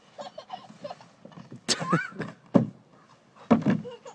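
Hard plastic kiddie pool dragged over grass by a dog, with three sharp knocks about a second apart and a short rising squeal about two seconds in.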